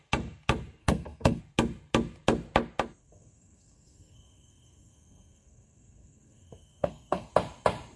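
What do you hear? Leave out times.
Claw hammer nailing round wooden poles onto a hut frame.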